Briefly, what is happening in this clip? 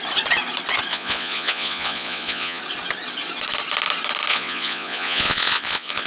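Steel mason's trowel scraping and tapping on clay bricks and wet mortar.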